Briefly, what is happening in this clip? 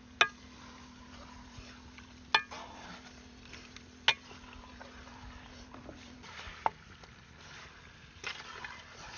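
Metal ladle and spatula stirring chicken pieces frying in an aluminium pan.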